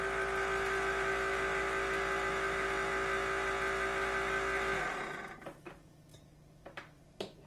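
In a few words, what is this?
Van de Graaff generator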